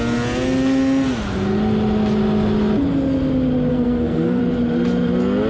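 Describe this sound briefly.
Polaris Switchback Assault 850 snowmobile's two-stroke engine under way on the trail, its pitch climbing and falling as the throttle is worked.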